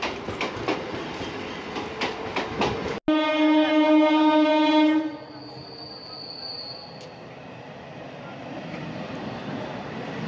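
Electric suburban local train (EMU) running past, its wheels clattering over the rail joints. After an abrupt cut comes a loud, steady train horn blast of about two seconds. Then a lower rumble of the moving train follows, with a brief high whine just after the horn.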